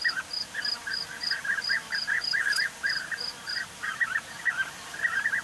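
European bee-eaters calling: many short chirps, often overlapping. Under them a faint, evenly spaced series of high ticks, about three a second, stops about three and a half seconds in.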